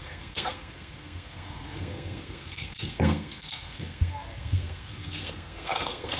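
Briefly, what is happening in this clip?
Antique pocket watch ticking faintly with a quick, even beat, while its metal case is handled with sharp clicks and snaps.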